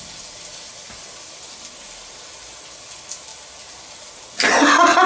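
Sausages sizzling faintly on a charcoal grill grate, a soft even hiss with a few small crackles. A man starts speaking about four and a half seconds in.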